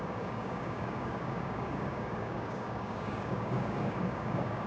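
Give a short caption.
SEPTA Silverliner IV electric multiple unit running along the tracks, heard from inside the car: a steady rumble of wheels and running gear with a faint steady whine.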